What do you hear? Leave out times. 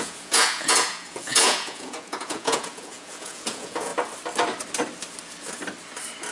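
Plastic Nissan 240SX front bumper cover being handled and pushed into place around a front-mount intercooler.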